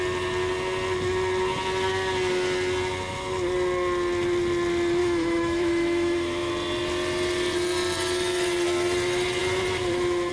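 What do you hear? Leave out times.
Suzuki GSX-R inline-four sportbike engine running hard at high, nearly constant revs on track, heard from onboard with wind rush.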